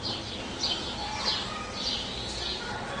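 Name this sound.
bird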